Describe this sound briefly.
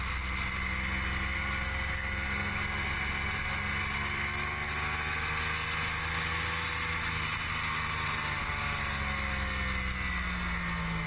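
Motorcycle engine running hard on a track lap, its pitch rising and falling with the throttle, under loud wind rush on the camera.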